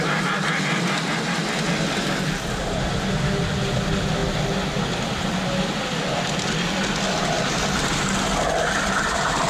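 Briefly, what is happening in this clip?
Tinplate model trains running on three-rail metal track.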